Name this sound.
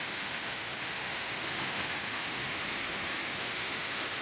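hail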